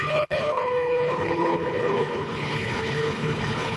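The Grand Éléphant walking machine running: a low diesel-engine drone under a sustained mechanical whine. The whine steps down in pitch twice as the hydraulics work the moving trunk.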